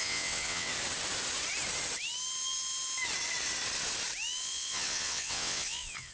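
Angle grinder with a cutting wheel cutting through the sheet-metal cowl of a Jeep Cherokee XJ: a rough grinding hiss, with the motor's whine rising and falling away several times. It dies away near the end.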